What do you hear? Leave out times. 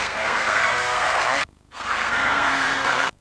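500cc two-stroke motocross bikes racing, their engines revving with the pitch rising and falling on and off the throttle. The sound comes in three short takes separated by brief gaps of silence.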